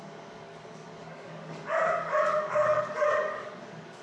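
A dog whining in a run of four or five short, high yelps over about two seconds, starting about halfway through.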